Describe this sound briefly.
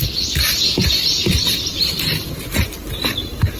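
Small hand tool, a knife-like blade, digging and chopping into soil and wood chips.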